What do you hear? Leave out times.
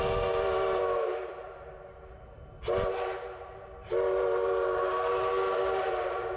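Steam locomotive whistle sounding a chord of several tones.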